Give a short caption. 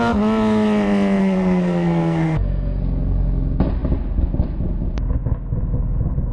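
Kawasaki Z1000's inline-four engine running under way.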